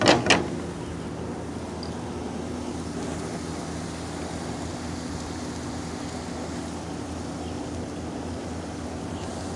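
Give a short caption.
A steady low hum.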